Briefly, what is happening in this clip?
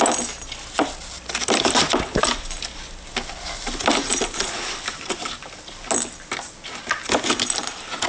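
Cats playing at a scratcher-and-ball toy.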